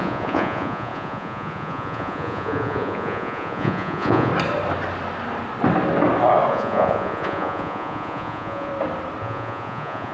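A few sharp knocks and clicks as a person shifts about and reaches for the controls in an antique truck's open cab, over faint, indistinct voices; the engine is not running.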